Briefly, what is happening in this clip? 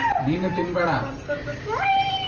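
A toddler's short, high-pitched whiny calls with rising and falling pitch, mixed with adult speech.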